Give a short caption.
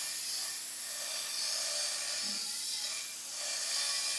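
Air-fed paint spray gun hissing as it sprays paint in passes across a car hood.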